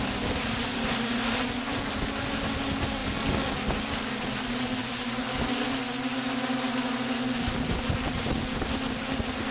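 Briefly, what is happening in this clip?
Multirotor drone's electric motors and propellers, heard from the camera on the craft: a loud, steady buzzing hum whose pitch wavers up and down as the throttle changes.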